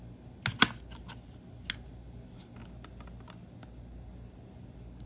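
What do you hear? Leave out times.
Hard plastic clicks and taps of a wireless mouse being handled and its AA battery worked in the battery compartment.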